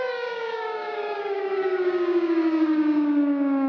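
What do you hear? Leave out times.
Two outdoor warning sirens sounding steady alert tones together: the Federal Signal 2001-130, an electromechanical siren with a rotating horn, and a Federal Thunderbolt.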